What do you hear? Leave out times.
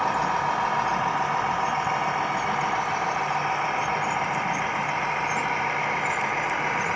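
Radio-controlled scale model trucks running, with a steady high-pitched whine from their electric drive motors and gearboxes over a low hum.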